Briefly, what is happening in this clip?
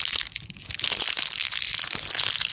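Plastic shrink wrap crinkling and tearing as fingers pick at it and peel it off a jar. Scattered sharp crackles come first.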